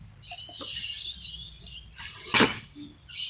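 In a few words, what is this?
scooter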